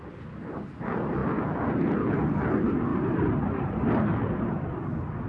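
MiG-21 fighter's jet engine in afterburner, a rumbling roar that swells abruptly about a second in to a loud, crackling roar.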